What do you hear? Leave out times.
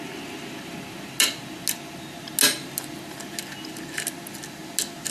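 Lock picking on a Metal X6V pin-tumbler cylinder: a hook pick and tension wrench working the pins, giving scattered sharp metallic clicks and ticks, about seven.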